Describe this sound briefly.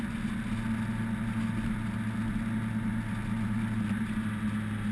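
2002 BMW K1200RS inline-four engine running through its modified stock muffler while the bike is ridden, with wind noise.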